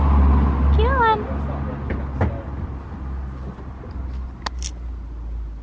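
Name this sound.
vehicle engine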